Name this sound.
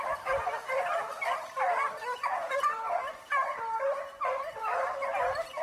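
beagle pack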